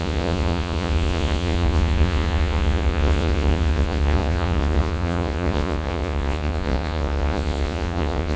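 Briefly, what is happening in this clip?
Steady rain falling and pattering on wet pavement.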